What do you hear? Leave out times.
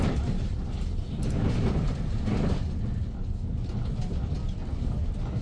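Cabin sound of a 2022 Hyundai New Super Aerocity city bus on the move: its C6AF Q290 CNG engine running with road rumble and the frequent rattle of the bus's fittings.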